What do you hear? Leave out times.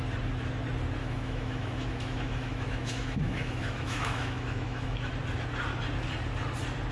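Two Siberian huskies play-wrestling.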